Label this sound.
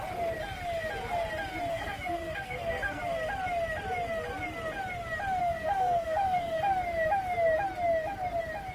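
siren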